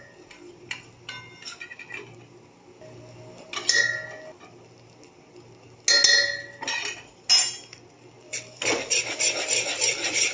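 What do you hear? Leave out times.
A spoon stirring and scraping flour into melted butter and oil in a steel pot to cook a roux.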